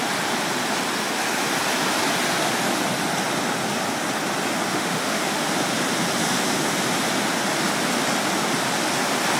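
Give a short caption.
Ocean surf: small waves breaking and washing up a sandy beach, a steady hiss of foam that swells and eases slowly as each wave comes in.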